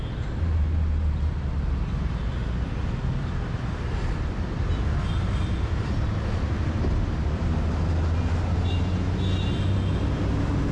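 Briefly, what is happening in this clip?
Steady low rumble of city road traffic mixed with wind on the microphone.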